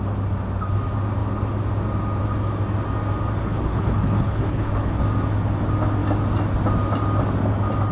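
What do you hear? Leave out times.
Komatsu PC200LC-8 excavator's diesel engine running steadily under hydraulic load as the upper structure swings and the boom and arm move.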